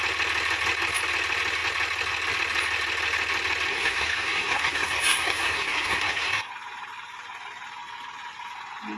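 Sonalika DI-50 RX Supreme tractor's diesel engine running steadily at idle close by. The engine sound cuts away abruptly about six and a half seconds in, leaving a much quieter background.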